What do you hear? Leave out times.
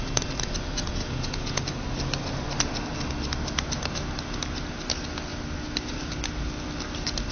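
Barber's scissors snipping hair over a comb.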